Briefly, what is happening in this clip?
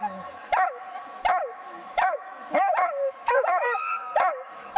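Excited sled dogs barking and yipping.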